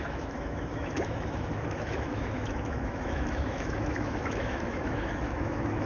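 River water lapping and trickling against an inflatable pontoon boat, over a steady low rumble, with a few faint clicks.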